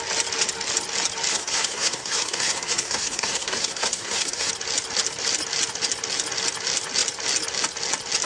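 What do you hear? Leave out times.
Vintage stationary engine with twin spoked flywheels running steadily, giving a rapid, even mechanical clatter of ticks and knocks.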